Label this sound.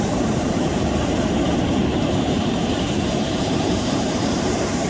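ocean surf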